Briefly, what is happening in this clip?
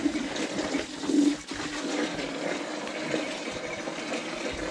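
Water running steadily.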